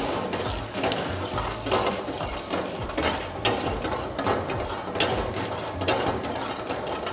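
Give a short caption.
Whole spices sizzling in hot oil in a steel wok while a steel ladle stirs them, scraping and clinking repeatedly against the pan.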